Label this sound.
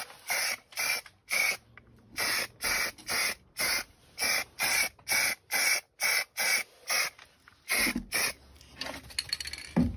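spray paint can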